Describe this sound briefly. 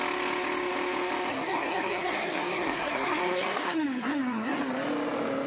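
Drag racing motorcycle engine revved hard through a burnout, the rear tyre spinning in smoke.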